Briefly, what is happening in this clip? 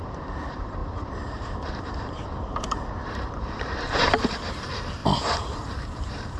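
Steady low rumble of wind on an action camera's microphone.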